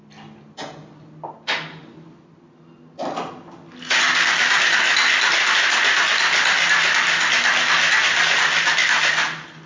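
Ice rattling hard inside a steel cocktail shaker, shaken rapidly for about five seconds to chill the drink. A few light clinks of the jigger and shaker come first, before the shaking starts.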